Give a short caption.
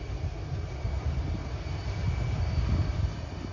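Antonov An-124-100's four Progress D-18T turbofan engines running as the freighter rolls along the runway.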